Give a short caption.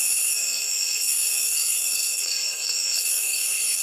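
Night chorus of insects: several steady, high-pitched trills layered together.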